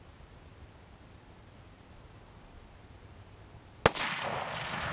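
A single shot from a .308 Tikka T3X Lite Veil Wideland bolt-action rifle about three and a half seconds in, followed by a long echoing tail.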